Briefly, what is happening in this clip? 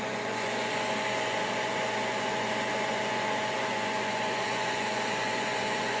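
Steady whirr of an electric motor-driven fan, with a hum of several steady tones running through it.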